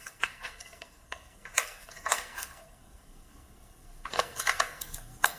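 AA batteries being pressed one by one into the plastic battery compartment of a radio alarm clock: a series of sharp, irregularly spaced clicks and clacks.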